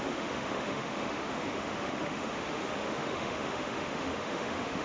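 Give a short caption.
Rushing mountain river flowing over rocks and small rapids: a steady, loud rush of water that does not change.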